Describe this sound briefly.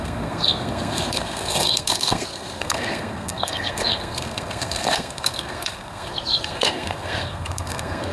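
Long-handled loppers cutting woody rose canes at the base of the bush: a few sharp snaps and clicks spaced through.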